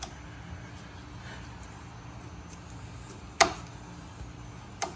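Flathead screwdriver prying at a steel hub dust cap: faint metal scrapes and ticks, with one sharp metallic click about three and a half seconds in and a smaller one near the end, over a low steady hum.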